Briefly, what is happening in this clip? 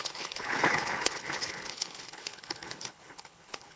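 Fern fronds and dry leaves rustling and crackling as someone pushes through thick undergrowth.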